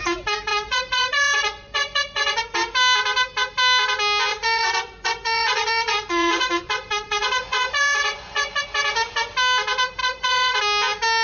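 Multi-tone "telolet" air horn of a Mercedes-Benz intercity bus playing a quick tune of many short notes that jump between pitches, with a couple of brief breaks, stopping just before the end.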